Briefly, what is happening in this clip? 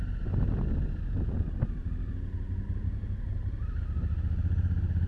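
Honda Africa Twin CRF1000's parallel-twin engine running steadily while the motorcycle is under way.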